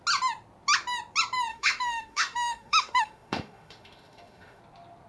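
A Pomeranian puppy giving a quick run of short, high yelps, each falling in pitch, for about three seconds, then a single knock.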